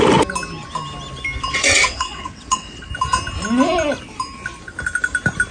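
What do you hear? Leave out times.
Curd being churned for butter in a clay pot with a wooden churning stick spun by a rope pulled back and forth.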